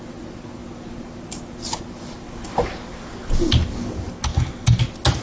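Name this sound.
clicks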